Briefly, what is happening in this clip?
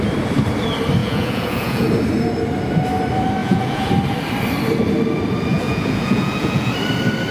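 NS ICNG (Alstom Coradia Stream) electric multiple-unit train pulling out and running past: a steady rumble of wheels on rail.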